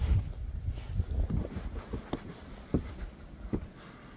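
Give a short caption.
Footsteps in snow: irregular soft crunching thumps from someone walking on a snow-covered deck, over a low rumble of wind on the microphone.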